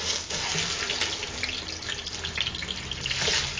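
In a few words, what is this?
frying chicken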